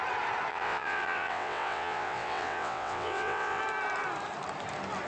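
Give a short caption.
Football stadium home crowd cheering and shouting as their team scores a goal, with voices yelling close to the microphone.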